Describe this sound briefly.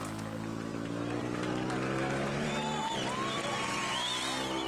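Several enduro motorcycle engines idling and revving hard, their pitch climbing and dropping again and again as bikes pull away one after another.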